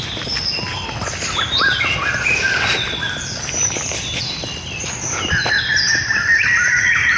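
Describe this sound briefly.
Birds chirping in chorus: many short, high calls overlapping one another.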